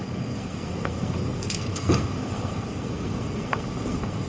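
Pizza pans set down on a table and a metal pizza server clinking against them: a few sharp knocks and clinks, the loudest about two seconds in, over a steady room hum.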